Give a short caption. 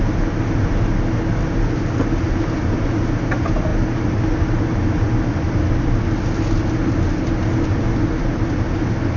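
Steady cabin noise of a Boeing 787-9 airliner taxiing, its engines at idle: a constant rumble with a steady hum, and a few faint clicks.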